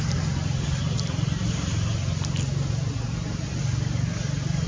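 Steady low outdoor rumble, with a few faint short high chirps.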